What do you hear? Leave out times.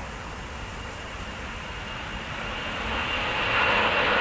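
Jet engines of a McDonnell Douglas MD-11 trijet at takeoff power on the climb-out.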